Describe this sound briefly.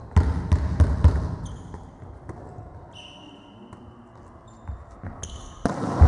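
Sports hall sounds during volleyball: a ball bouncing on the hard court floor in short series, sneakers squeaking, and players' voices echoing in the large hall.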